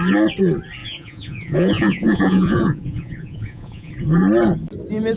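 A woman's voice making wordless vocal sounds in three short bursts, the pitch bending up and down, followed by a brief rapid raspy rattle near the end.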